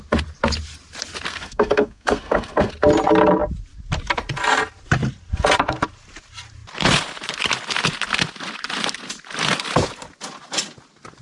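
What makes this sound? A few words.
hammer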